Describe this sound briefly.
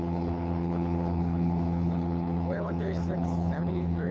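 A large engine drones at one constant pitch with a deep hum beneath it, never speeding up or slowing down.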